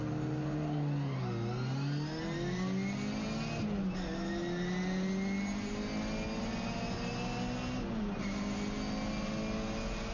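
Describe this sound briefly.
MG Metro race car's four-cylinder engine, heard from inside the cabin, accelerating hard.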